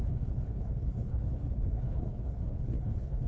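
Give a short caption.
A motorboat engine hums steadily.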